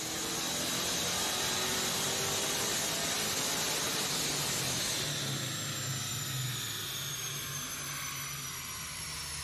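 Mustang GT with a swapped 5.4 DOHC V8, long-tube headers, X-pipe and Pypes Violator mufflers, making a full-throttle chassis-dyno pull: the engine note climbs in pitch, then about five and a half seconds in it eases off and the pitch falls away as it winds down.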